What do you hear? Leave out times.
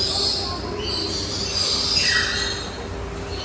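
Moluccan cockatoo giving harsh squawks.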